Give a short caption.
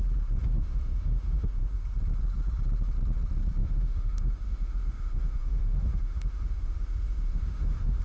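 Loud, rough low rumble of wind buffeting the microphone.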